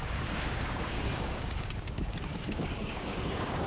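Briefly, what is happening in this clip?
Wind buffeting the microphone with a heavy rumble, over waves breaking and washing against the rocks of a jetty.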